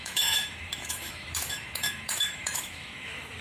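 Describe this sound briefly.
Metal spoon scraping and tapping on a china saucer as dry yeast is tipped off it into a glass mug, in quick short clicks.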